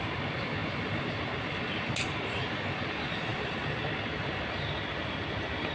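A single sharp snip of scissors cutting through an okra stem about one and a half seconds in, over a steady hiss.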